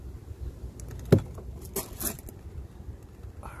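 Several sharp metallic clicks and knocks, the loudest a little over a second in and two more about a second later, as the Mercury outboard is let down on its trim cylinders, over a low rumble.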